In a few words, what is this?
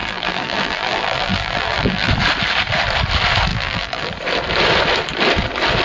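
corn kernels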